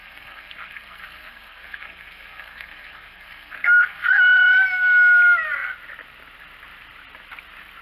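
A rooster crows once about three and a half seconds in: a short opening note, then a long, level held note lasting about a second and a half.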